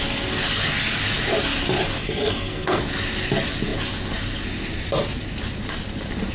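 Chicken offal in red curry paste sizzling in a wok while a metal ladle stirs it, scraping and knocking against the pan. Two sharp clinks of the ladle on the wok, a little over two and a half seconds in and about five seconds in; the sizzle thins out toward the end.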